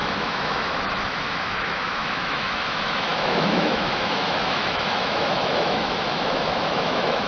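Steady noise of wind and surf, with wind rumbling on the microphone; it swells briefly about three and a half seconds in and again near the end.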